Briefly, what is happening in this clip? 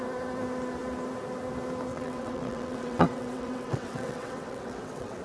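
Colony of black honeybees (European dark bee) buzzing in a steady hum from the open hive.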